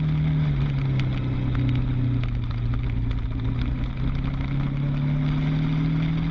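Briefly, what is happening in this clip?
Suzuki TL1000's V-twin engine heard onboard at speed around a race circuit, with wind rush over the microphone.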